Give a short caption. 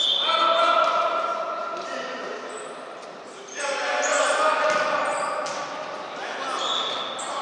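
Futsal ball being kicked and bouncing on a wooden sports-hall floor, many sharp hits one after another, with players' shouts echoing around the hall.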